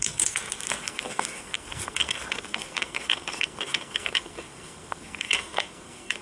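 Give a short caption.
Small plastic herbicide bottle being handled and its screw cap unscrewed and lifted off: a run of small, sharp plastic clicks and crinkles.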